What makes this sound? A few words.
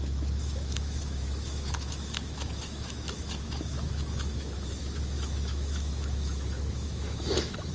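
fish scaling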